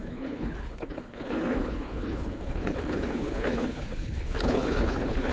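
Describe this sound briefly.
Mountain bike riding a dirt trail: a steady rush of tyre and wind noise that swells and dips.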